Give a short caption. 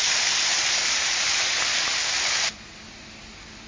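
Water pouring over an artificial rock waterfall and splashing into a pool: a loud, steady rushing hiss.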